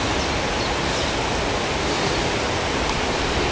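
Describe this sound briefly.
Steady outdoor background hiss with an even, featureless level, broken only by a few faint ticks.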